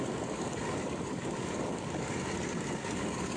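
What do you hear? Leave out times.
Railway motor trolley running along the track: a steady run of engine and wheel noise with wind on the microphone.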